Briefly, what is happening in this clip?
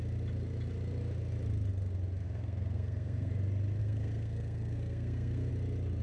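ATV engine running steadily as the four-wheeler rides along, a low drone with a faint whine over it.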